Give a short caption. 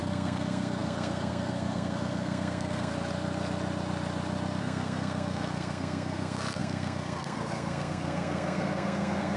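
Lancia Delta HF Integrale Evo II's turbocharged four-cylinder engine idling steadily.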